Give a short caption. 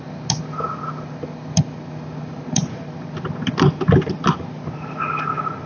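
Computer mouse and keyboard clicking irregularly, about a dozen separate clicks.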